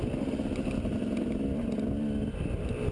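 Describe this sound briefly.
Dirt bike engine heard from the rider's helmet camera, revving up and falling back over and over as the throttle is worked along a rough trail.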